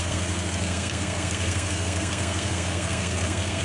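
Slices of beef sausage frying in a pan: a steady sizzle over a constant low mechanical hum.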